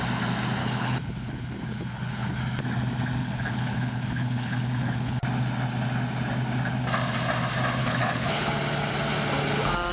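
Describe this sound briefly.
Diesel engines of a New Holland TC5080 combine harvester and a Fiat tractor with a grain cart running steadily. The sound jumps abruptly several times between clips.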